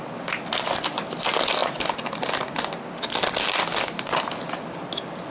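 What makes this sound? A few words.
foil wrapper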